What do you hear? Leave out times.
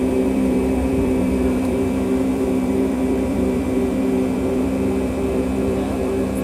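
Boeing 757-300 jet engines at climb power, heard inside the passenger cabin over the wing: a steady roar and drone, with a hum that pulses in a regular beat.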